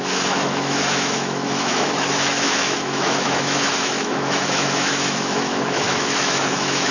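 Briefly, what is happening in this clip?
A small boat's motor running steadily at cruising speed.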